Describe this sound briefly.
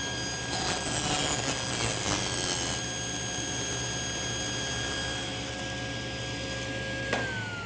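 Table saw ripping a wenge blank into a 1/16-inch-thin strip.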